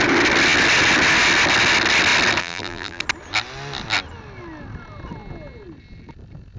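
Loud rushing wind-and-motor noise from a small motorised vehicle carrying the camera low over tarmac. It cuts off sharply about two and a half seconds in, followed by a few knocks and a whine that falls steadily in pitch as the motor winds down and the vehicle stops.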